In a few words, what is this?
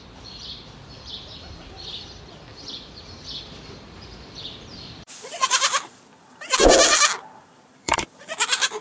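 frog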